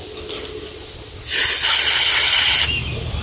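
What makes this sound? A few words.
spray can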